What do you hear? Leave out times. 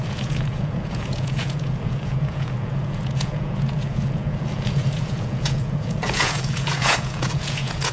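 Boots crunching over loose lumps of coal.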